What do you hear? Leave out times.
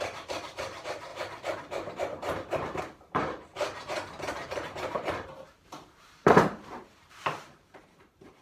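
A shoulder plane shaving the cheeks of a timber tenon.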